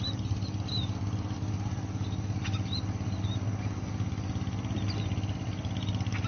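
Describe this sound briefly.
Munias (emprit) chirping in short, quick series of thin high notes around a bird trap.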